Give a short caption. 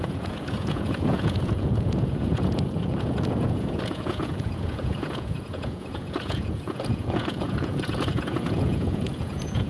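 Yamaha motorcycle engine running at low speed over a rough dirt track, with wind rushing over the microphone.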